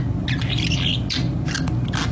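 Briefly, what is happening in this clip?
Small pet parrots, a green-cheeked conure and a budgerigar, chirping and clicking: many short high chirps scattered irregularly over a steady low hum.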